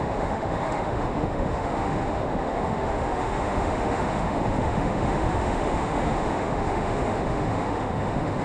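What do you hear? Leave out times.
Kawasaki KLE motorcycle running steadily on a gravel track, its engine partly buried under heavy wind noise on the camera microphone.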